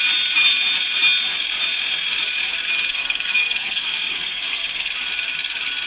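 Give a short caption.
K-36 narrow-gauge steam locomotive No. 488 chuffing as it pulls a train out.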